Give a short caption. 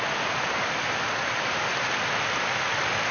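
A steady rushing outdoor noise.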